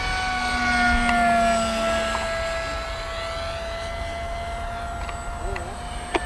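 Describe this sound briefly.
OMPHobby T720's small electric motor and propeller whining in flight, a steady tone that wavers slightly in pitch, over low wind rumble on the microphone and a few faint clicks.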